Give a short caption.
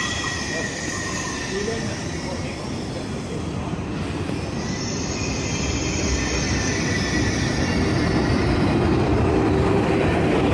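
Thalys PBA high-speed trainset arriving at a platform and rolling slowly past.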